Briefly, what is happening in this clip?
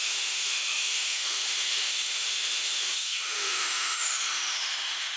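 Angle grinder with an abrasive cut-off wheel cutting into a steel bar, a steady grinding with the motor's pitch wavering under load.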